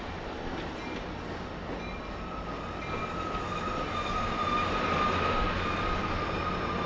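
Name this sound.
passenger train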